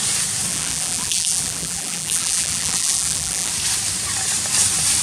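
Dry leaf litter rustling and crackling in short, scattered bursts as young macaques scamper and tussle around a woven hammock, over a steady low hum.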